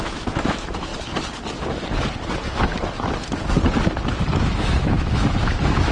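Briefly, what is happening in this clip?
Wind rushing over the camera microphone while a mountain bike rolls down a snowy trail, its tyres rumbling over snow and dirt.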